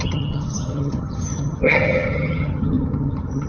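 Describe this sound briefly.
Outdoor birdsong: small birds chirping and tweeting.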